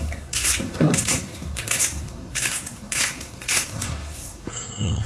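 Steel ladle stirring rice and water in a kadai, scraping and clinking against the pan about two to three times a second as salt is stirred in.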